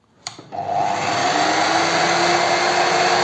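ALLSOME BG-5157 bench drill-milling machine switched on at its first speed setting: a click of the switch about half a second in, then the motor spins up and runs with a steady hum and whine.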